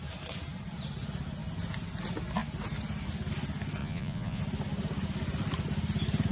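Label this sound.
engine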